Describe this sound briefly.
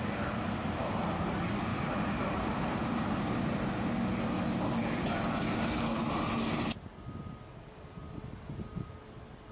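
MÁV class V43 electric locomotive approaching, its running noise and a steady low hum growing louder.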